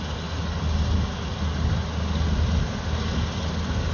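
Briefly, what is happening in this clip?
Gleaner S96 combine and a tractor pulling a grain cart running steadily while harvesting, a continuous low diesel rumble.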